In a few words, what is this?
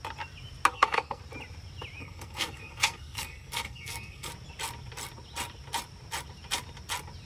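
ratchet wrench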